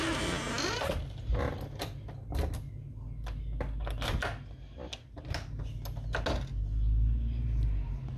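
A door creaking open with a wavering squeal that fades about a second in, then scattered footsteps, clicks and knocks over a low rumble.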